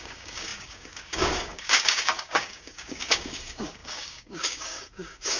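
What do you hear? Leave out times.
A person breathing hard and gasping, with short noisy knocks and rustles in between.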